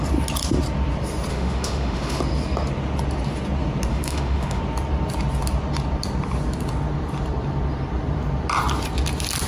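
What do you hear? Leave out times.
Small plastic stickers being peeled and pressed onto a plastic toy capsule and a plush toy: light scattered clicks and rubbing.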